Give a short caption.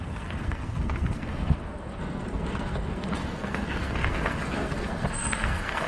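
Bicycle ridden over a dirt trail: tyres crunching on the packed dirt and gravel and the bike rattling over bumps, with wind rumbling on the microphone.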